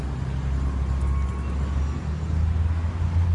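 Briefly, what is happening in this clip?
Road traffic.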